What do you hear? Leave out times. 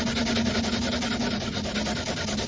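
An eternal (inkless) pencil's tip scribbling back and forth on oil pastel paper: a steady scratchy rubbing of rapid strokes.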